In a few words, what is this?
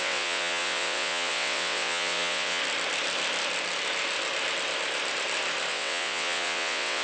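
tractor engine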